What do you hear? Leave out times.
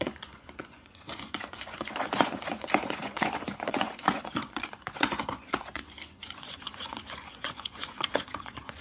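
A metal spoon stirring thick mayonnaise dressing in a bowl, making rapid wet scraping and clicking against the bowl's sides and bottom.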